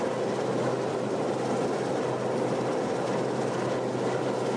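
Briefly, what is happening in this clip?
RAF Westland Sea King search-and-rescue helicopter hovering close overhead: a loud, steady noise of its rotors and turbine engines.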